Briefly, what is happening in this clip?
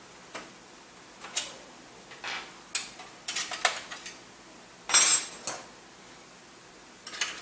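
Scattered light metallic clicks and clinks.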